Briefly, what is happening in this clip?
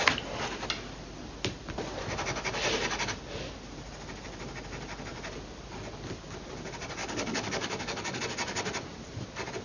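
Fine-liner pen hatching on sketchbook paper.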